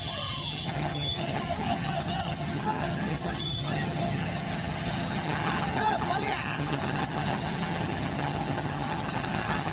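Motorcycles riding alongside racing bullock carts: a steady rush of engine and road noise, with men's shouts over it and one loud yell about five and a half seconds in.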